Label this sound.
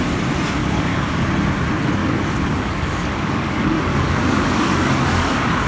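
jet airliner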